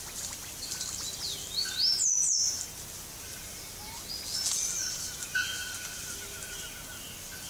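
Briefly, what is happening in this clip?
Bird calls over near-silent forest background.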